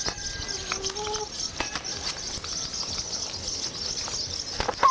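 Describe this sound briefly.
Hens clucking while pecking earthworms off a ceramic plate, with sharp taps of beaks on the plate.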